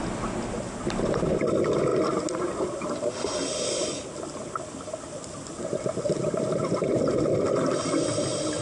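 Scuba diver breathing through a regulator, heard underwater: a short hiss on each inhale, then a rush of bubbling exhaled air, repeating about every five to six seconds.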